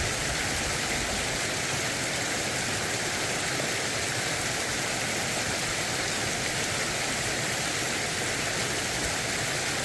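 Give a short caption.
Steady rush of stream water pouring over a low weir.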